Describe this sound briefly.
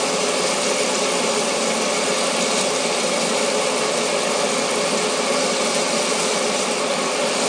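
Chicken pieces deep-frying in a pot of oil, a steady sizzle of bubbling oil.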